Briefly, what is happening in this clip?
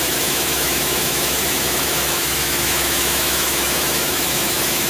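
Compact street sweeper running steadily while its rotating side brush scrubs brick paving along a kerb: a constant engine hum under an even hiss.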